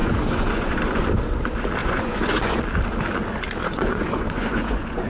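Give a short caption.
Wind rushing over the microphone and knobby tyres rumbling over a dirt trail on a fast mountain-bike descent, with scattered knocks and rattles from the bike over bumps.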